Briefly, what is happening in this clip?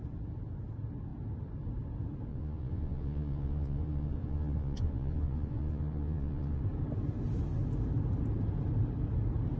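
Road noise inside a car driving at highway speed.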